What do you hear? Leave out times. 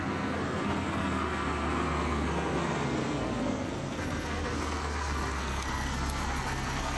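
Fire truck engine running steadily at idle: a low hum with an even hiss over it.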